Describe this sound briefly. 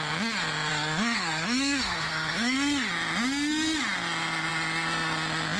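Nitro RC car's small two-stroke glow engine, fitted with a miniature turbo, firing up and running.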